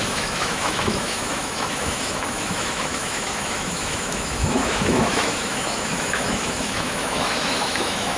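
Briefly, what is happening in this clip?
A steady, high insect drone fills a tropical clearing.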